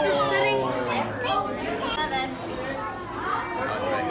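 Children's voices, high-pitched and excited, talking and calling out over the chatter of other visitors. The words are not clear.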